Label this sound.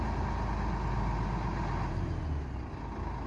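truck engine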